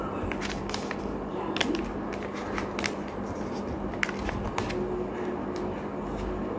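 A sheet of paper being folded and creased by hand, making scattered soft crinkles and clicks, with a faint steady hum beneath.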